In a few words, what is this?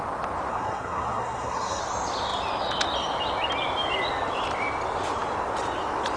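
bird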